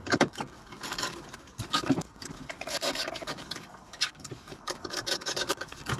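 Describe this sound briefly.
Hands working under a Land Rover Discovery 2's dashboard at a lower bracket, with dense irregular clicks, knocks, rattles and scraping of metal and plastic trim.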